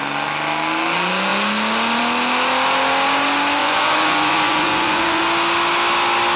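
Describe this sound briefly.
Toyota Supra's B58 turbocharged inline-six with a Remnant turbo kit, making two full-throttle dyno pulls.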